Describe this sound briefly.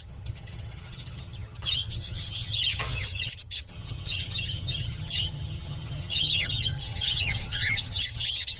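Lutino budgerigars chattering and warbling, a running mix of short chirps and squawks, over a steady low hum.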